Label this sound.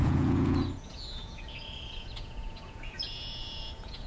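birds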